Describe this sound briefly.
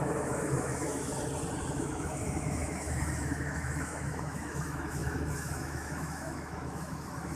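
Passenger train pulling slowly out of a station.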